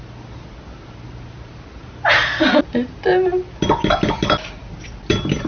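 Dishes and cutlery clinking in a kitchen. A faint low hum comes first, then a short rush of noise about two seconds in, then two clusters of sharp clinks.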